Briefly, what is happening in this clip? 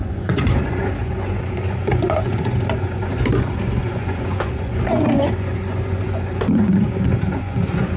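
Reverse vending machine for deposit bottles running: a steady motor hum with scattered knocks and clicks as plastic bottles are taken in and moved along inside.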